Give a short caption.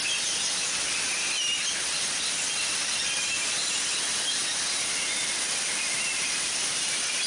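Steady rush of small waterfalls splashing over rockwork into a pond, with many short bird chirps and whistles over it.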